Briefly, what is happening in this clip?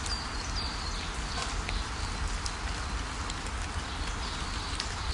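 A rain-and-birdsong ambience recording: steady rain falling.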